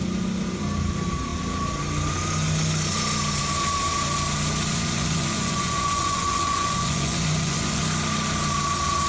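Audi 100 C4's 2.0-litre AAD fuel-injected inline four-cylinder engine idling steadily, with a thin steady whine running above the engine note.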